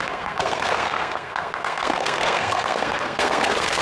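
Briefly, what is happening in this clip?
Aerial fireworks going off.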